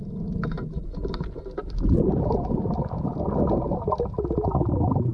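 Muffled underwater rumble and water movement heard through an action camera's waterproof housing, with scattered small clicks.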